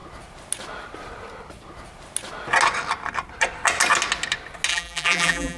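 Sharp clicks, clacks and rattles from an Alu-Cab Shadow Awning's arms and fittings being swung out and set in place. They come in a busy cluster from about two and a half seconds in until near the end.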